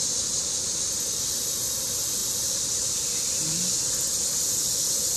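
Steady high-pitched chorus of summer insects, a constant buzzing hiss, over a low background rumble.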